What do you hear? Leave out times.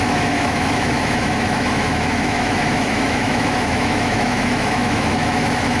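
598 cubic inch big block Ford drag-race engine with a solid roller cam idling on the engine dyno: a steady, loud drone with no revving.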